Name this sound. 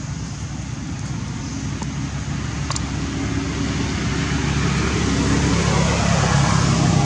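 vehicle engine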